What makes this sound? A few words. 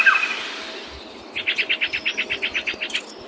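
bird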